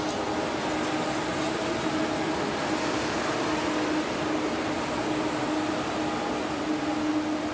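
ICE high-speed train rolling slowly past along a station platform: a steady hum from the train's equipment over a continuous rolling rush of wheels on rail.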